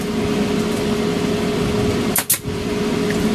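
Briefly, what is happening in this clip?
Arrow PT50 pneumatic air stapler firing staples through foil bubble insulation into wooden rafters.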